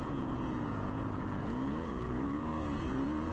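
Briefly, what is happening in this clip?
KTM 350 SX-F's single-cylinder four-stroke motocross engine being ridden hard, revving up and falling back over and over.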